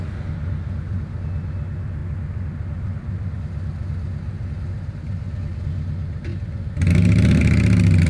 An active intersection of St Francis Dr.(HWY285) and Cordova. A motorcycle comes to intersection and speeds away. Recorded with ZoomH4 and two Electro-Voice 635A/B Dynamic Omni-Directional mics.